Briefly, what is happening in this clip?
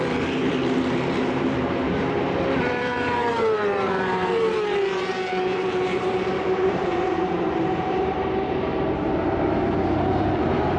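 Sport motorcycles running hard down a racetrack straight, passing one after another with several engines heard at once; each engine note falls in pitch as the bike goes by.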